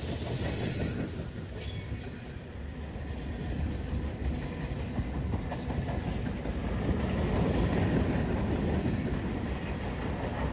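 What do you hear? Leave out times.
Cars of a CN mixed freight train (tank cars and hoppers) rolling past close by: steel wheels running steadily on the rails.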